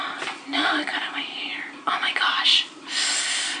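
A woman whispering to herself in short breathy phrases, with a long breathy exhale about three seconds in.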